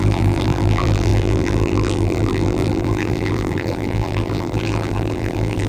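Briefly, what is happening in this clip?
Aquarium air pump humming steadily while its air stream bubbles up through a sponge filter, with many small bubble pops and splashes over the hum.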